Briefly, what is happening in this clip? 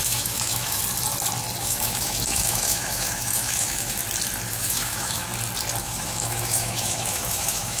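Jalebi batter deep-frying in hot oil, piped in spirals from a squeeze bottle.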